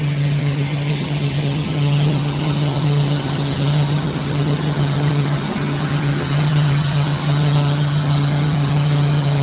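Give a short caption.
Ariens Ikon Envy zero-turn riding mower's engine running steadily while mowing, a constant low engine drone that swells and dips slightly as the mower moves across the lawn.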